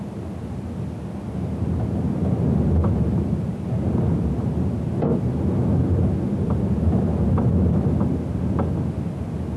Soundscapes > Indoors
rome-tone with wind outside. gusts, shutters.